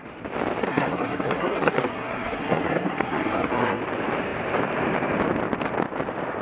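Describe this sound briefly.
Wind rushing over the microphone of a camera mounted on a moving bicycle, mixed with road traffic noise.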